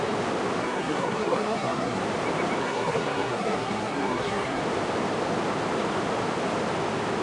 waterfall and birds chirping
The sound of a rushing waterfall with birds chirping in the background
waterfall, nature, ambient, stream, water, ambience, birds, field-recording, river, rapids